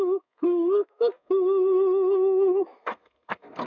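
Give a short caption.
A person singing a wordless tune in phrases, with held notes that waver and slide between pitches.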